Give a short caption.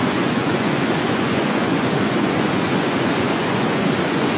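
Waterfall: a steady, even rush of falling water, deepest in its low-middle range, with no change in level.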